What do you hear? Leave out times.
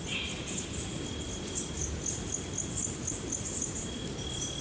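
Night insect chorus of crickets and other insects.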